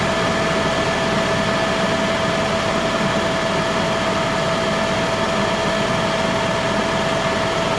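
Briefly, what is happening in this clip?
Helicopter turbine engine and rotors heard inside the cabin in flight: a steady loud noise with a few constant whining tones.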